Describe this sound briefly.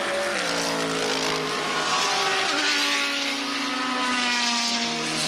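Several IMSA GT and prototype race cars' engines passing one after another through a corner. Their overlapping engine notes keep rising and falling in pitch.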